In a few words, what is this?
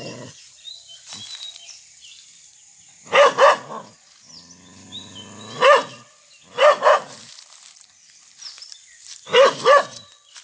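dog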